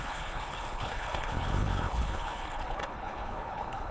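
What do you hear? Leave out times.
Wind rushing over the microphone and tyre noise on asphalt from a road e-bike riding along, steady throughout.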